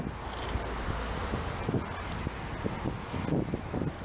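Wind buffeting a handheld camera's microphone outdoors: a steady low rumble and hiss, with a few faint soft knocks.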